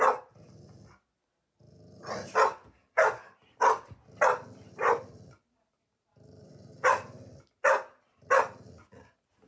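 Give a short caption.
Dogs play-fighting: sharp barks in three quick runs.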